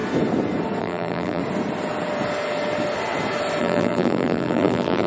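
Doosan DX225LCA excavator's diesel engine and hydraulics working steadily as the bucket presses sand into a truck bed, with a steady whine over the engine and one sharp clank near the end.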